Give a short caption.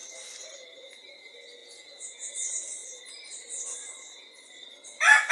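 Domestic chickens: a hen clucking low and softly while she forages with her chick.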